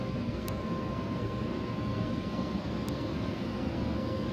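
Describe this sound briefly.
Automatic car wash blower dryers running steadily: a loud rush of air with a steady whine, heard from inside the car's cabin.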